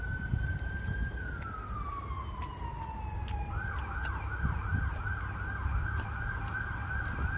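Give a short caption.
Emergency-vehicle siren.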